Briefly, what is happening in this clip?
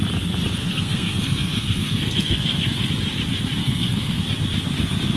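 Open wood fire burning under a foil-wrapped chicken, with faint crackles over a low steady rustle and a constant high hiss.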